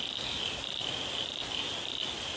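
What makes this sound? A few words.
animal chorus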